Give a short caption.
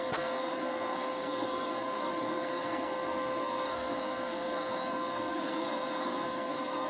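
Hair dryer blowing air through a pipe into a homemade brick foundry furnace: a steady whine with a rushing hiss, running without a break.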